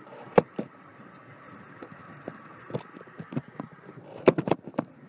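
Sharp knocks and clicks of hands handling a small plastic model piece close to the microphone: one knock about half a second in and a quick cluster near the end, over a steady faint hum.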